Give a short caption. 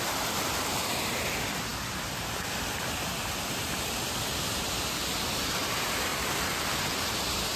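Rushing water of a mountain stream in a gorge.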